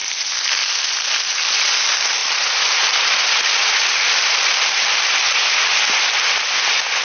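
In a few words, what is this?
frying meat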